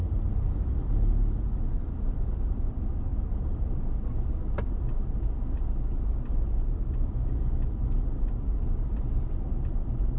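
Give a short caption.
Car being driven: steady low engine and road rumble.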